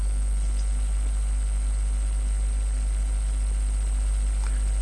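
Steady low electrical hum with a faint hiss and no other sound: mains hum in the recording.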